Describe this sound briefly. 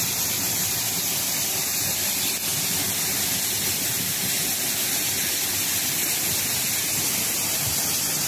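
Steady, loud rushing noise with no breaks, strongest in the high pitches.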